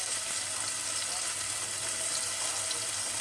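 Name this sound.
frying vegetables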